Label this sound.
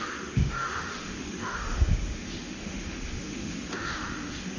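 kitten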